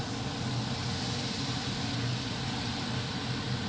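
Water poured into a hot pan of fried ginger, garlic and pickled cabbage, hissing and sizzling as it hits the oil and swelling through the middle. Under it runs the steady low hum of the kitchen exhaust fan.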